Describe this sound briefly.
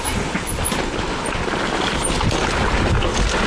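Mountain bike riding fast down a dirt trail: a loud rumble of tyres and wind on the camera's microphone, with rattles and clicks from the bike.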